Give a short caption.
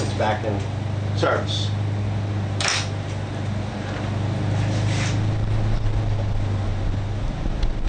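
Scattered metal clicks and knocks of a wrench, screws and the blade guard as a DeWalt DCS361 cordless sliding miter saw is put back together after a blade change.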